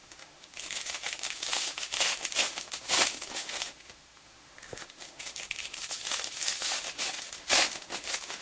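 Crinkling of plastic and foil Topps baseball card pack wrappers being handled and opened, in irregular crackles with louder bursts about a third of the way in and near the end.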